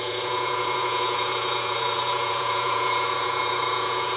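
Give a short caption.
Clipper blade sharpening machine running, its motor and dust-control blower giving a steady hum.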